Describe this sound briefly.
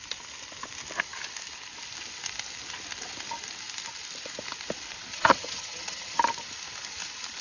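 Light knife taps of an onion being cut on a wooden board.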